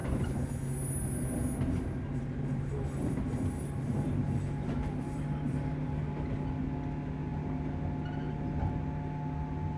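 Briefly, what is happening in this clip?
Running sound heard from inside a JR Kyushu 103 series 1500-subseries electric motor car at steady speed: a constant motor and gear hum over rolling wheel noise.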